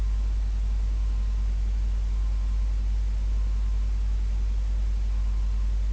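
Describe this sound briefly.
A steady low hum that runs unchanged, with no distinct events.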